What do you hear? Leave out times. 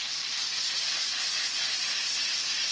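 Steady, high hiss of a Jieneng commercial steam cleaner's spray gun jetting steam over a car engine.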